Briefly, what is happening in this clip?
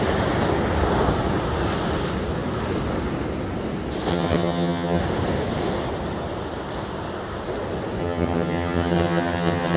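Surf breaking on a sand beach from a rough, choppy sea.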